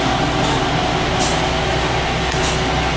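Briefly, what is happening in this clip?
Diesel limited-express railcar running, its engine a steady drone heard from inside the driver's cab.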